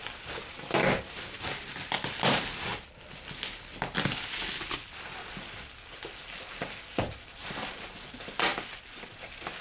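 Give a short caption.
Wrapping material being handled and crumpled, crinkling in bouts, with several sharp knocks.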